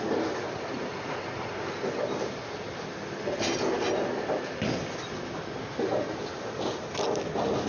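Reactive-resin bowling ball (Roto Grip Exotic Gem) rolling down a wooden lane, a steady rumble, then a cluster of knocks as it strikes the pins about four to five seconds in, the sharpest near five seconds.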